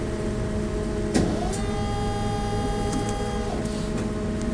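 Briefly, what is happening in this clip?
Trolleybus interior at a stop: a steady electrical hum runs throughout.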